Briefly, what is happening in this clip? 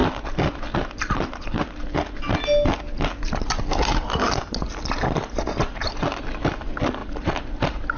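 Close-miked biting and crunching of frozen basil-seed ice: a dense run of sharp cracks and crunches in quick succession.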